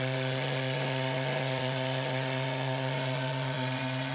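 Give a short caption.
Two-stroke gas backpack leaf blower, an ECHO PB-8010, revving up to full throttle and running steady with a rush of air.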